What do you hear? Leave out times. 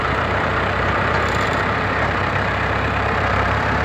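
Case IH 885 tractor's diesel engine running steadily at low revs while the tractor drives slowly.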